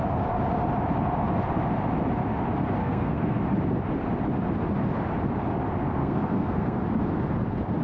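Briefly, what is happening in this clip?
Steady road noise of a car cruising on a freeway, mostly tyre noise.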